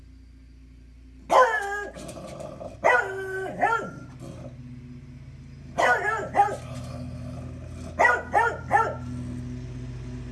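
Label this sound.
dog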